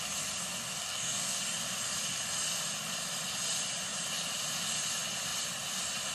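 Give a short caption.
Airbus H145 helicopter's twin turboshaft engines running on the ground, a steady turbine whine with several high tones held over a loud, even roar.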